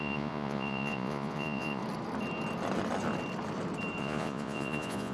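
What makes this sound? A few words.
backup alarm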